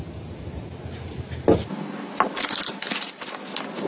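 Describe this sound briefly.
Wrapping paper and kraft paper being handled for packing: crinkling, rustling and tearing in irregular bursts, with short taps and clicks in between.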